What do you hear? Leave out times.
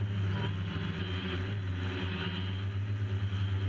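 DJI Phantom quadcopter's motors and propellers buzzing steadily in flight, heard close up from the camera mounted on the drone, with small shifts in pitch as it manoeuvres.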